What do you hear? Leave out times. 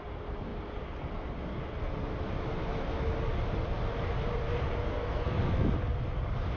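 Wind buffeting the action camera's microphone as a mountain bike rolls down a paved road.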